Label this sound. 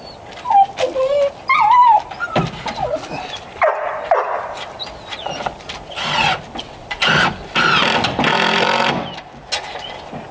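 dog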